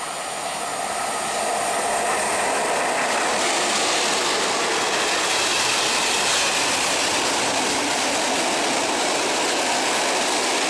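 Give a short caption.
ET42 twin-section electric freight locomotive approaching and running past with a train of open coal wagons.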